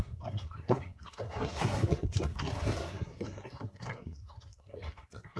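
Seawater slapping and sloshing against the hull of a small outrigger boat in choppy water, with a longer splashing wash from about one and a half to three seconds in, over a low rumble.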